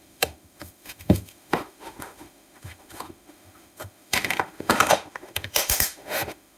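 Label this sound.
slime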